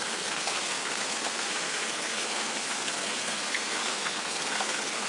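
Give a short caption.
Steady heavy rain, a dense even hiss with fine ticks of individual drops.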